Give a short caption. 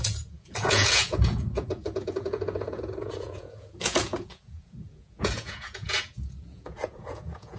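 Small tools and phone parts handled on a workbench during a smartphone screen repair: a run of sharp clicks and knocks.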